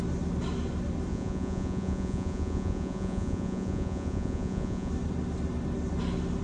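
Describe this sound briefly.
Conveyor car wash tunnel machinery running with a steady low rumble and hum.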